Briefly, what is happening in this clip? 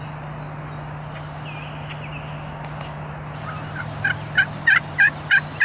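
Turkey yelping.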